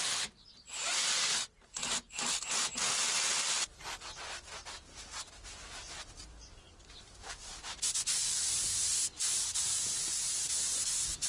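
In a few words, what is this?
impact wrench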